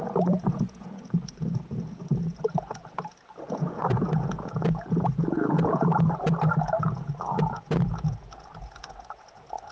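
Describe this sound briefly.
Muffled underwater noise from a spearfisher's camera: water swishing past as the diver moves.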